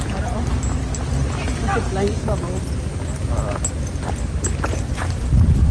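Footsteps in sandals on a paved walkway, a light irregular clatter, with faint voices in the background.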